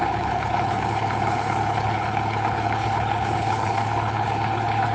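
Bedini SSG pulse motor running: the magnet wheel spins between the drive coils, and the pulsed coils give a steady, even hum.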